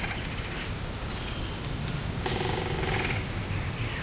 Oakwood swamp autumn boardwalk ambiance SEPTEMBER 23 2022
Here is a recording taken from a boardwalk running through a swamp in Jackson county Illinois. Recorded on Friday September 23 2022 as the season of autumn begins to stir. By now the neo-tropical warblers and other migrants are gone. Leaving the woodpeckers and blue jays and crows. A reflective ambiance of a now dry swamp, slowing down awaiting the arrival of full-on autumn, then winter.
You hear the wind sifting through the branches of the oaks, and hickories and maples, the chattering of woodpeckers, and, since this is the time of year of the harvest, you hear the often dropping of acorns, and hickory nuts, and pieces of hickory nuts and acorns, as the squirrels 30 feet above the swamp get sloppy with their lunch.
Equipment: Zoom F4
Microphones: Neumann KM 184
Rode NT5
Sennheiser MKH 8070
Autumn, swamp, melancholy, nature